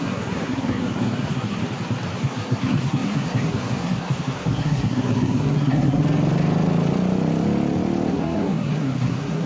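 A motor engine runs under the steady rush of water. About halfway through it climbs in pitch as it revs, peaks, then drops back shortly before the end.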